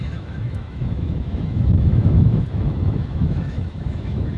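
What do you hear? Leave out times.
Wind buffeting the microphone on an open ship's deck: a low, gusting rumble that swells and dips, with faint voices in the background.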